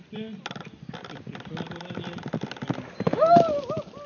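Hoofbeats of a horse galloping down a grass and dirt lane. Near the end comes a loud pitched call that rises and falls.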